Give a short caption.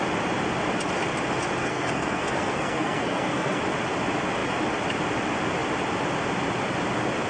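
Steady rushing noise on the flight deck of a Boeing 727 in flight, an even roar with no change in level.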